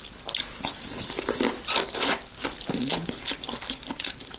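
Close-up mouth sounds of a person eating corn on the cob dripping with seafood boil sauce: irregular wet smacks, bites and chewing clicks.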